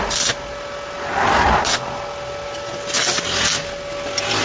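Stick (electrode) arc welder laying tack welds on steel bar: several short bursts of arc crackle and hiss, each a quick tack that is struck and broken off.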